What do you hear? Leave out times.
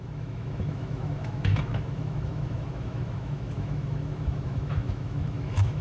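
Kitchen knife being forced into the hard rind of a whole acorn squash.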